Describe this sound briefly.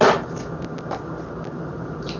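Clear plastic treat tub and the treats inside being handled.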